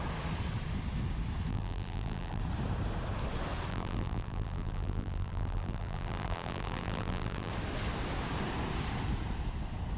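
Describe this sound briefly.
Small ocean waves breaking and washing up a sandy shore.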